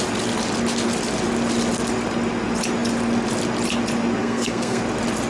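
Kitchen scissors snipping raw pork neck into a pot of kimchi stew: a few short sharp snips over a soft wet squishing, with a steady low hum underneath.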